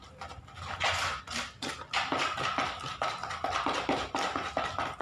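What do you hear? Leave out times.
Hand mixing and kneading crumbly corn-and-cassava carp-bait dough in a plastic bowl: a fast, steady patter of soft squishes, crackles and taps, breaking off briefly a few times. The dough is being worked until it is evenly mixed.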